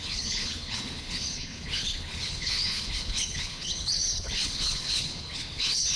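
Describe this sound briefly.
Birds chirping and singing, a dense run of short overlapping calls and trills with no pause.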